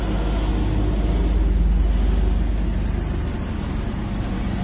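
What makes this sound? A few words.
engine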